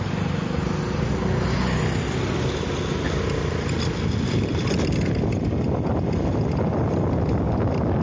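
Engine of a small motor vehicle running steadily as it rides along a road, with a dense low rumble throughout.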